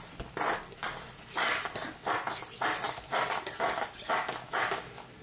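A small octopus-shaped plastic squeeze dropper being squeezed and released in pink candy liquid. It makes a run of about seven short squirts, roughly two a second, starting about one and a half seconds in.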